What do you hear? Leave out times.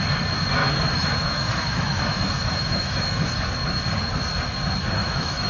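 Queensland Rail C17-class steam locomotive C17 974 with its train of carriages approaching under steam and drawing alongside, its rumble and rail clatter growing steadily louder. A thin, steady high whine runs underneath and grows brighter as the train nears.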